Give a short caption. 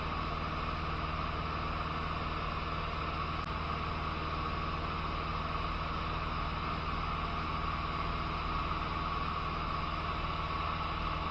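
Cessna 150's Continental O-200 four-cylinder engine and propeller droning steadily in flight, heard inside the cockpit together with the hiss of airflow over the cabin.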